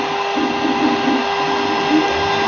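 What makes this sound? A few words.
CNC router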